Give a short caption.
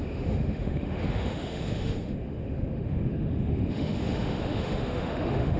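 Airflow of a paraglider in flight buffeting the camera microphone: a steady low rush that swells and eases in gusts.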